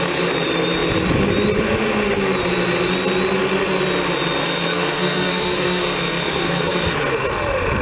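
Hexacopter's six electric motors and propellers whining steadily, heard from a camera mounted on the craft, the pitch wavering slightly with throttle. Near the end the whine drops in pitch as the motors slow for landing.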